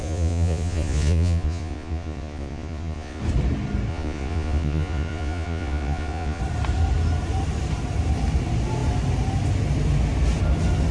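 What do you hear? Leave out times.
Steady low rumble inside a Toronto TTC Line 2 subway car.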